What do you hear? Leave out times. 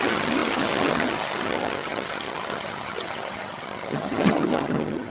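Steady hiss of background noise.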